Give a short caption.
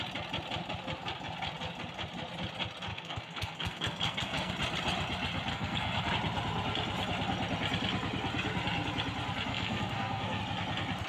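Single-cylinder diesel engine of a two-wheel power tiller running under way with a rapid, even firing beat.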